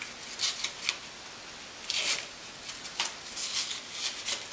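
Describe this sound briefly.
Straps on hard-plastic KFO leg braces being fastened and adjusted by hand: scattered short scratchy rasps and rustles with a few clicks, coming in clusters.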